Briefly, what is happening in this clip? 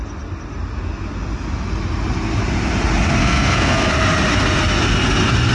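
A container freight train rolling past close by.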